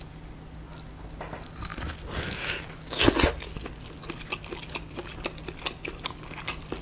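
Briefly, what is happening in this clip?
Close-miked chewing and crunching of roast pork knuckle with crisp crackling skin, full of small wet and crackly clicks. Later a knife and gloved hands cut and tear the meat from the bone.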